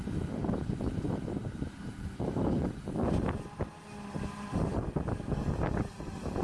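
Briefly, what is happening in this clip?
Claas Jaguar 850 forage harvester and the tractors hauling alongside it running steadily while harvesting heavy grass silage.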